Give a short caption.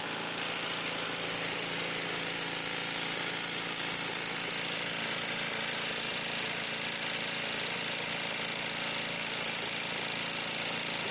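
The freshly rebuilt 250cc Briggs & Stratton single-cylinder engine of a Craftsman 22-inch Snow Shredder snowblower running steadily, its rebuilt carburetor holding an even speed.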